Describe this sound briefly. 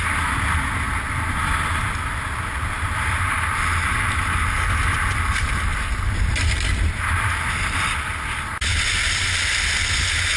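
Strong wind buffeting the microphone, a steady low rumble over a rushing hiss that swells and fades, during kite skiing in storm-force wind.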